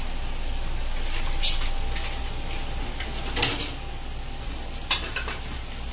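A pan of butter chicken sauce simmering on the stove, with a steady low hum beneath and a few light clicks, the sharpest about three seconds in.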